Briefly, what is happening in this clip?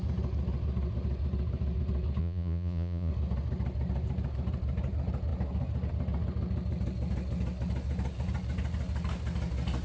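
Harley-Davidson touring motorcycle's V-twin engine running steadily. It is being tried out right after a fresh primary oil change and clutch adjustment.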